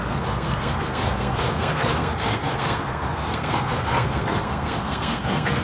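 Knife blade drawn through a stack of buttered phyllo (baklava yufka) sheets, a faint run of quick crisp scratches as it cuts.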